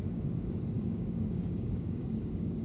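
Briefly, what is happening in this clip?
Steady cabin noise inside a Ryanair Boeing 737 airliner descending on approach: an even, low drone of the jet engines and air rushing past the fuselage, with a constant low hum.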